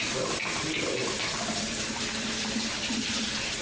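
Kitchen faucet running into a stainless steel sink as hands are washed under the stream, a steady rush of water that stops abruptly just before the end.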